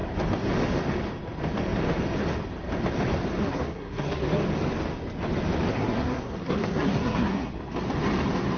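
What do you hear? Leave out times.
Coal hopper cars of a freight train rolling past at a steady speed.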